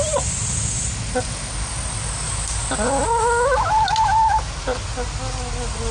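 Chickens calling softly: a short wavering call at the start, a longer wavering call about two and a half seconds in, then a few quieter, lower clucks.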